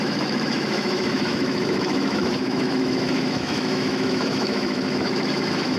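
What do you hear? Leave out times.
Engine of a small motorboat running steadily while it tows a dinghy, its steady hum mixed with wind noise on the microphone.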